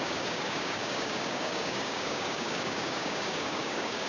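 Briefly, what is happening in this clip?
A steady, even hiss with no distinct sounds standing out from it.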